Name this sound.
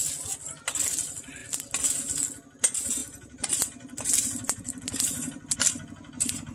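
forge blower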